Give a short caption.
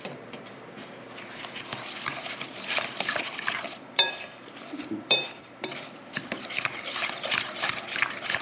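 A metal fork stirring and scraping slushy snow ice cream mixture in a mixing bowl.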